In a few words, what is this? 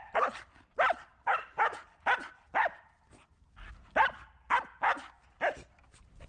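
dog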